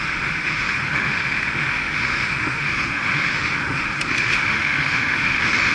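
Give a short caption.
Wind rushing over a bike-mounted camera's microphone and tyre noise on tarmac from a road bike ridden at about 20 to 26 mph.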